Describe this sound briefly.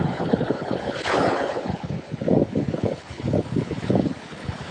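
Wind buffeting the microphone over the rumble of a passenger train passing close by.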